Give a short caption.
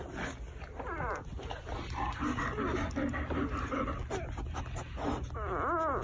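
Day-old golden retriever puppies squeaking and whimpering in short, wavering calls, with scattered soft clicks as they shift about.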